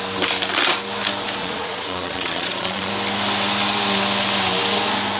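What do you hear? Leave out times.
Bissell upright bagless vacuum cleaner running steadily while pushed over carpet: a constant motor hum with a thin high whine.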